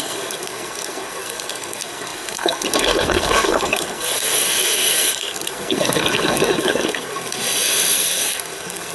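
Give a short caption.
Scuba breathing heard underwater: several hissing inhalations through a regulator and gurgling bursts of exhaled bubbles, with a few sharp clicks.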